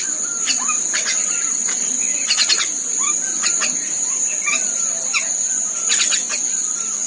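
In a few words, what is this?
birds and insects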